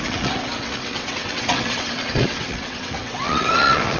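Drop-tower fairground ride's machinery giving a steady low hum, which stops a little over three seconds in, with a brief low thump a little past halfway. A voice rises in pitch near the end.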